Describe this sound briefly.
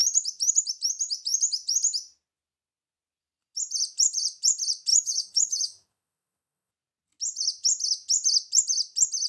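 A kolibri muncang sunbird singing in bursts of rapid, high, chattering trills.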